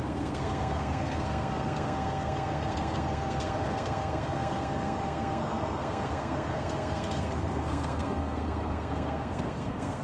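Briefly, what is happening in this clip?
Volvo truck's diesel engine running steadily under way, heard from inside the cab with road noise.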